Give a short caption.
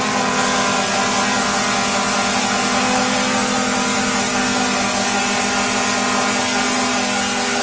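DJI Mini 3 Pro drone's four propellers whirring steadily as it hovers, a constant buzzing whine of several tones together.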